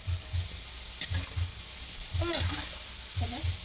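Chana dal (split chickpeas) frying in hot oil in a steel kadai: a steady sizzle, stirred now and then with a perforated steel ladle. A low double thud repeats about once a second underneath.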